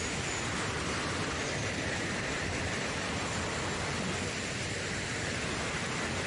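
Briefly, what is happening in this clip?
Steady rushing of a stream, an even hiss with no breaks.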